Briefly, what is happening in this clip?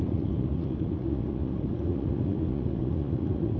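Jet airliner cabin noise in flight: a steady, low rumble of engines and rushing air heard from inside the passenger cabin.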